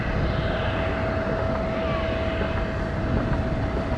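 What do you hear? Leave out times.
Turkish Airlines Boeing 777F's twin GE90 turbofans running at takeoff power during its takeoff roll: a steady jet rumble with a faint constant whine.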